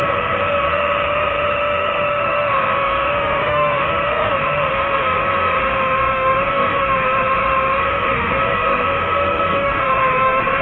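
Quadcopter drone's motors and propellers whining steadily while it hovers: several held tones over a rushing noise, the pitch sagging slightly a couple of times.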